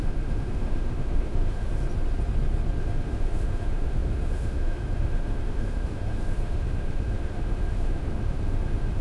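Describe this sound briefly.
Scania R410 truck's 13-litre six-cylinder diesel running under way, with a steady low drone of engine and road noise.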